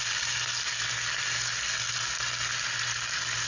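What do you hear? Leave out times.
Chicken drumsticks sizzling in hot olive oil on a grill pan.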